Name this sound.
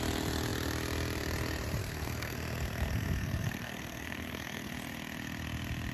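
string trimmer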